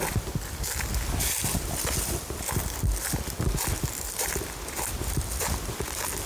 Soundscapes > Nature
Mildura - Walking crunchy
Soundscape recording from outback Australia - Mildura. Plane in distance. wind, very quiet recording.
Soundscape, Wind, Mildura